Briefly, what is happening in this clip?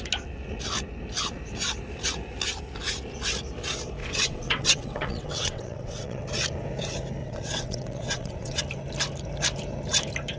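A knife blade scraping the scorched outer skin off a wet beef trotter that has been softened in hot water, cleaning it down to white.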